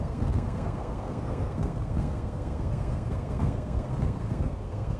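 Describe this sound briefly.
Wind buffeting a motorcycle-mounted camera's microphone, over the running of a Triumph Explorer's three-cylinder engine.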